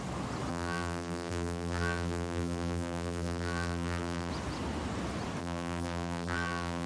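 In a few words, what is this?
bird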